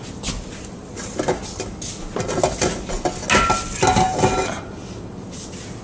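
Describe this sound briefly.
Stainless-steel stand-mixer bowl being worked loose from its base and lifted, with a run of metal clinks and knocks.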